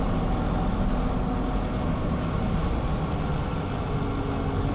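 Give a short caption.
Güleryüz Cobra GD 272 city bus running on the road: a steady low engine and road rumble, the engine pitch rising and falling several times as the bus speeds up and eases off.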